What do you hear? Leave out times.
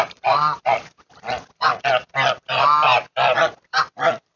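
Domestic geese honking.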